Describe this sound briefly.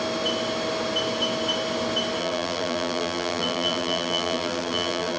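Short high beeps from a Haas CNC mill control keypad as keys are pressed, coming singly and in quick runs of three to five, over a steady humming machine drone with a fixed tone in it.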